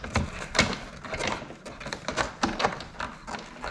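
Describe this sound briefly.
Hands fitting a wickerbill onto a Corvette rear spoiler: a run of small, irregular clicks and taps as the parts are pressed and positioned.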